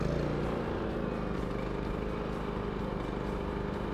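Champion 3100/3400-watt dual fuel inverter generator's single-cylinder engine running steadily just after an electric start.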